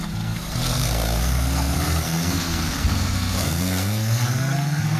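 Suzuki Vitara 4x4's engine revving hard under load as it drives through deep mud, getting louder about a second in and rising and falling in pitch with the throttle.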